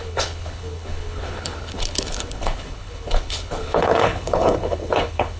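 Metal hand tools clinking and clattering as they are handled and set down: scattered sharp clinks, with a louder clatter about three and a half seconds in.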